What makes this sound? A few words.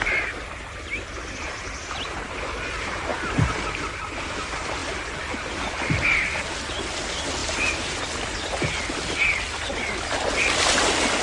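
water splashing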